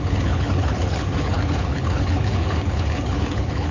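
Super Gas drag car engine idling with a loud, steady, rough low rumble.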